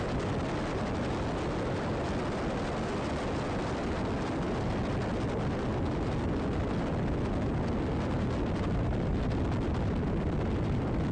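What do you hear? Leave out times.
Steady rush of wind over the microphone of a motorcycle-mounted camera riding at speed, with the motorcycle's running and road noise underneath.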